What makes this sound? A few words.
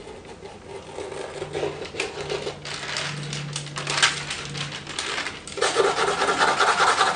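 needle on paper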